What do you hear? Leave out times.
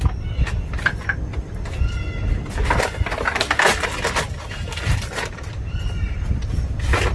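Clicks and knocks of a plastic backpack sprayer's lid and tank being handled and closed up.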